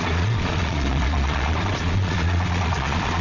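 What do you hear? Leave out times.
Small stationary diesel engine driving a Ferris wheel through belts and pulleys, running steadily and noisily.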